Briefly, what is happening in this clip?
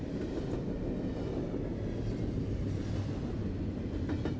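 CSX double-stack container train's well cars rolling past close by: a steady loud rumble of steel wheels on rail.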